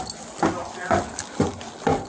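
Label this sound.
footsteps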